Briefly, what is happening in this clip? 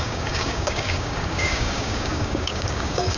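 Scattered light metallic clicks and scrapes of a metal spatula against a wok as the potato-chop filling is stirred and scraped out, over a low, steady background rumble.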